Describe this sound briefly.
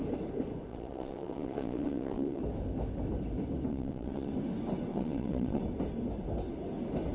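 Train running on the rails, a steady loud rumble with wheels clacking over the rail joints.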